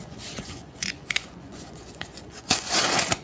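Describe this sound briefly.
Yellow padded paper mailer being handled and torn open: short crinkles, tears and clicks of paper.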